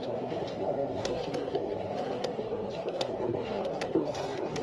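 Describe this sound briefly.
Tow truck engine idling with a steady hum, and scattered metal clanks and knocks as the wreckage on the flatbed is handled.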